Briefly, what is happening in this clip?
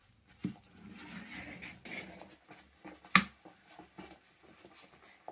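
Scattered clanks of a metal ladle and large cooking pot over a wood fire.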